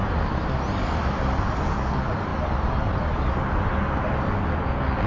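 Wind rumbling on the microphone, with the thin high whine of a small RC plane's MC1108 4000KV brushless motor and 5030 propeller over it. The whine rises in pitch about a second in as the throttle opens for a ground takeoff, holds steady, and fades about four and a half seconds in.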